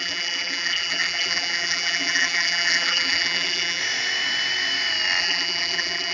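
Mini electric RC helicopter in flight: its motor and rotor make a steady high-pitched whine whose pitch wavers slightly, growing a little louder in the middle.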